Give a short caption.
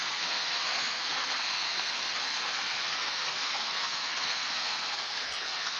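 Steady hiss of rain falling.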